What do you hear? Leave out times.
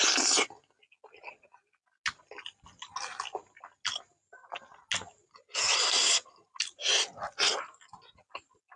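A person eating fish and rice by hand close to the microphone.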